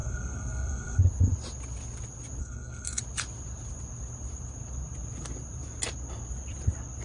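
Handling noises of a heavy harmonic damper on a wooden workbench: a short low thump about a second in as it is set down, a second softer one just after, then a few light clicks and taps. A faint steady hum and a thin high steady tone run underneath.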